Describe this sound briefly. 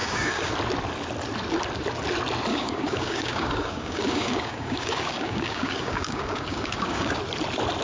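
Small waves lapping and splashing against a concrete shoreline, a continuous wash of water broken by many small irregular slaps.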